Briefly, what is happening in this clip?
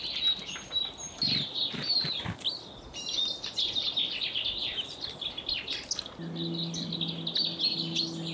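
Small songbirds chirping and twittering in a near-continuous chorus of high trills, with occasional wing flutters and short clicks as birds move about a feeding spot.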